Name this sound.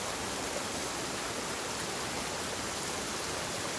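flowing water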